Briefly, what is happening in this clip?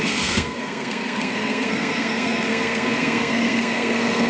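Electric juicer motor running on high.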